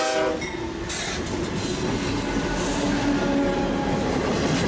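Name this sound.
freight train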